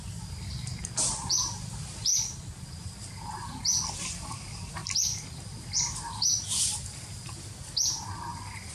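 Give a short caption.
A bird calling.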